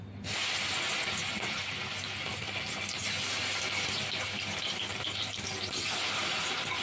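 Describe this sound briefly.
Spinach-and-mung-dal fritters frying in hot oil in a kadai: a steady sizzle with small crackles as fresh fritters go into the oil.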